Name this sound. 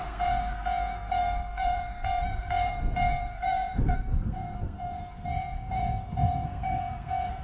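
level crossing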